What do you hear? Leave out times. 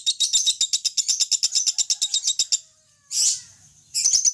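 Lovebird giving its long 'ngekek' chatter: a fast, high-pitched chattering trill.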